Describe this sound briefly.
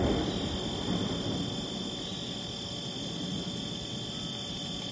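Steady late-summer chorus of crickets and other insects trilling.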